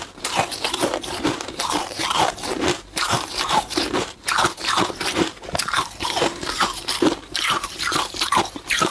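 Powdery freezer frost crunching as it is scooped with a plastic spoon and bitten and chewed, a dense, irregular run of dry crunches, several a second.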